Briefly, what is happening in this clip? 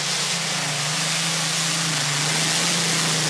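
Competition pulling tractor's engine running flat out under load during a pull: a loud, steady engine note with a dense hiss over it, holding its pitch throughout.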